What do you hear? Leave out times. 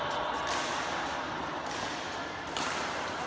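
Badminton rackets striking a shuttlecock: sharp clicks.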